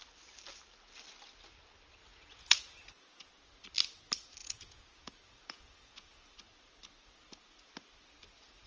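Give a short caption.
Dry sticks being snapped by hand for firewood: a run of sharp, irregular cracks, some in quick pairs, in two spells with a short pause between them.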